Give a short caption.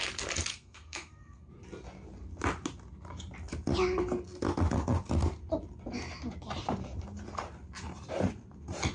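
Blind-box packaging being opened: a cardboard box handled with scattered taps and scrapes.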